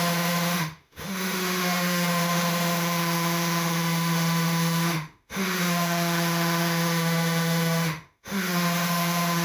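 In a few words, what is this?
drill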